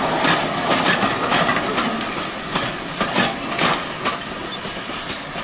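Wheels of departing LNER teak passenger coaches clicking over the rail joints in an irregular clickety-clack that fades as the train draws away.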